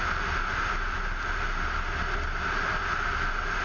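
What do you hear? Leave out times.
Kawasaki Ninja 250 parallel-twin motorcycle riding at road speed, its engine running under a steady rush of wind on a helmet-mounted camera.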